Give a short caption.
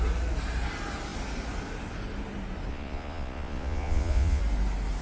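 City street traffic.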